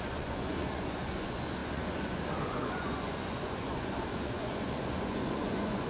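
Boat engines running steadily at low speed as a motor yacht passes close by: an even, continuous low rumble with no change in level.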